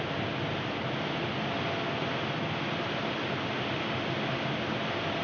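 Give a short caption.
Steady rushing air noise from a large fan in a dyno bay, even and unchanging in pitch and level.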